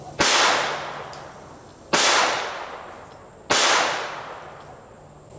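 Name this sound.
pistol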